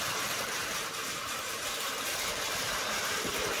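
Battery-powered Tomy Plarail toy trains, one of them the MSE Romance Car, running on plastic track with a steady whir.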